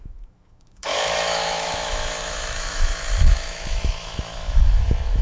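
A small portable electric air pump switches on about a second in and runs with a steady buzzing whine, serving as loud background noise. Low thumps join from about three seconds in.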